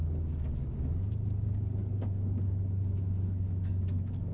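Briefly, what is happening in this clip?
Subaru STI's flat-four engine heard from inside the cabin while driving, a steady low drone.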